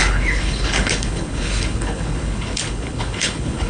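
Small acrylic jigsaw puzzle pieces clicking lightly against each other and the wooden tray as they are fitted in by hand: about four faint, sharp ticks, two close together about a second in and the others near the end.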